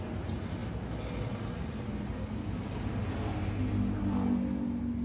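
A steady low engine-like hum, with a stronger droning tone coming in a little past halfway.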